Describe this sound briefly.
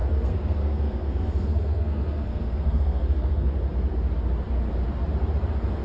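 Amtrak GE P42DC diesel locomotive's V16 engine running close by, a loud, steady low rumble.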